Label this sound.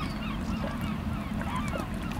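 waterbirds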